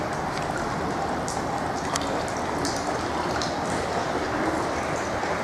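Steady rush of running water, with scattered small drips and ticks over it.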